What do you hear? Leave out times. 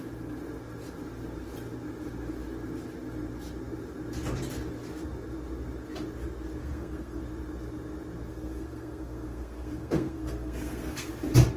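Steady hum of a window air conditioner running.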